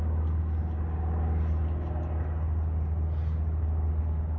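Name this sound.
background rumble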